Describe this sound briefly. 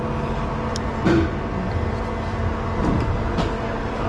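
Spinning glider ride running: a steady low drone with a pulsing low rumble as the gondola swings around.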